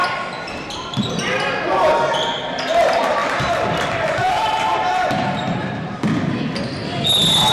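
Live game sound from a basketball game in a gym: voices shouting on and off while a basketball is dribbled on the hardwood court.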